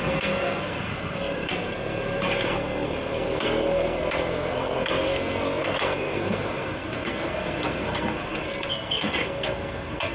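Flat metal spatulas clanking and scraping on a large wok as a heap of fried noodles is tossed and chopped: sharp, irregular metal clinks about once a second, with a quick run of them near the end.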